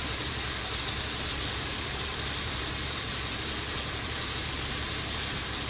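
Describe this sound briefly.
Cat 3406E inline-six diesel of a Freightliner FLD120 semi truck heard from inside the cab while driving, a steady engine drone under road and tyre noise.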